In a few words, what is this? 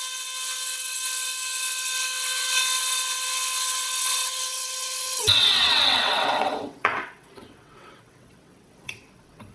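mini lathe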